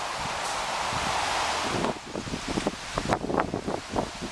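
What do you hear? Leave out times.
Wind buffeting the microphone, with rustling foliage coming in irregular gusts and rumbles.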